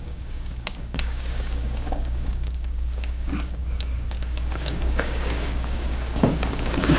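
Soft scuffing, rustling and small knocks of a man working his foot into a tight-fitting pair of snakeskin cowboy boots, over a steady low hum.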